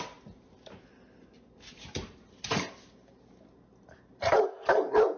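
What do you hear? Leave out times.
A large dog giving short, sharp barks.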